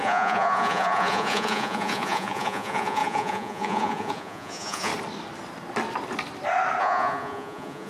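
Dog whining and barking. A drawn-out whine starts about half a second in and lasts about four seconds, with another short one near the end and sharp sounds scattered between.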